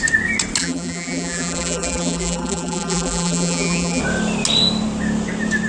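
Young white-rumped shama chirping: short, scattered calls, with a few sharp clicks near the start and one near the end, over a low hum that swells and fades in the middle.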